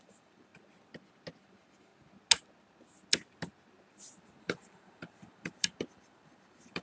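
Scattered light clicks and taps of a pen stylus on a graphics tablet during quick sketch strokes, irregularly spaced, the sharpest a little under two and a half seconds in.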